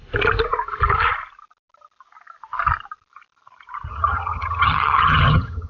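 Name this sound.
air bubbles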